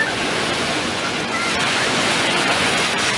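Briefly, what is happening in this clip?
Ocean surf washing and breaking on a sandy shore, a steady rushing hiss that builds gradually louder.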